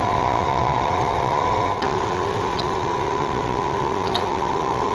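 Steady machinery hum in a metal workshop, with a few faint light ticks from the lathe's cutting tool being handled.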